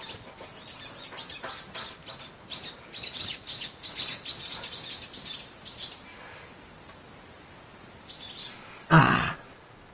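A small bird calling in a rapid series of short, high chirps, about three or four a second, which stop about five and a half seconds in, with a few more just before a short burst of noise about nine seconds in.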